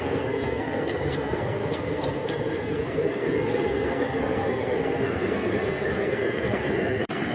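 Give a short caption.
Hand-held propane torch burning steadily as it singes the bristles off a slaughtered pig's hide.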